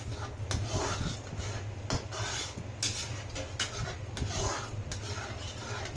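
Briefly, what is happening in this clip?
A flat metal spatula stirring and scraping thick gravy around an aluminium kadhai, with irregular clinks and scrapes of metal on the pan. A steady low hum runs underneath.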